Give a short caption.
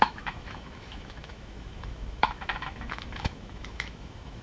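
Scattered light clicks and taps.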